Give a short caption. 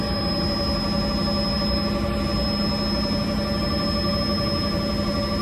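Helicopter cabin noise in flight: a steady engine and rotor drone with a thin, high whine running through it.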